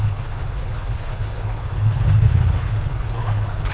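Truck engine running, a low steady rumble.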